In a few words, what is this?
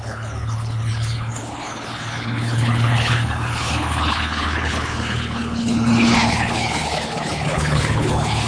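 rooster, airplane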